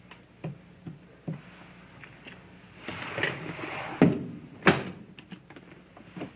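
Scattered knocks and clicks of a briefcase being handled and opened, with a short rustle and then two sharp snaps of its latches about four and five seconds in.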